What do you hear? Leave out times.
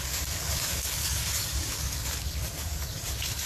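Wind buffeting the microphone as a fluttering low rumble, over a rustle of tall grass with a few sharp ticks.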